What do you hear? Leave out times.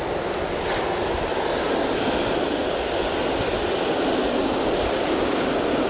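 Ocean surf breaking and washing around the shallows close by, a steady loud rush with wind buffeting the microphone.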